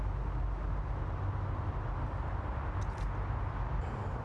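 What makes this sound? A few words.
traffic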